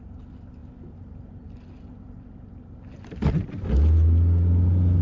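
A bass boat's outboard motor starting: a short cranking burst a little over three seconds in, then the engine catches and runs steadily with a loud low tone.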